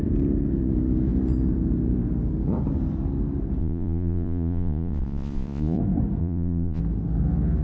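Kawasaki ZX-6R inline-four engine idling steadily through its stock exhaust, with a few sharp clicks near the end.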